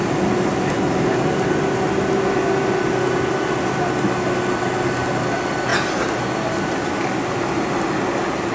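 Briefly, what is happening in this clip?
Cabin noise of a Boeing 747-400 with General Electric engines rolling along the runway after landing.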